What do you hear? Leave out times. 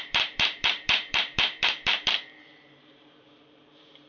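Small hammer tapping a brass pin through a knife handle clamped in a steel bench vise, setting the pin.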